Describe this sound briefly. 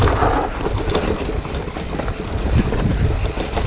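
Enduro mountain bike descending a rocky, technical trail: tyres rolling over loose rock and the bike rattling with many short knocks, under steady wind noise on the action camera's microphone.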